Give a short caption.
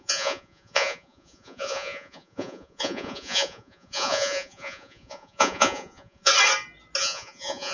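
A cooking spoon stirring chopped chicken in a metal pot, scraping and knocking against the sides in a dozen or so irregular strokes.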